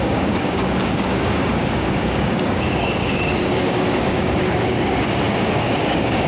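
Steady road traffic noise: a constant, even rumble and hiss of passing vehicles with no single event standing out.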